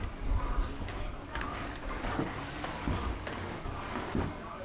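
Handling noise as an RC buggy is lifted out of its cardboard box: rustling and scraping with a few light knocks.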